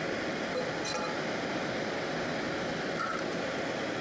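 Soldering fume extractor fan running with a steady whooshing hiss and a faint hum. Two light clinks come about a second in and again near three seconds.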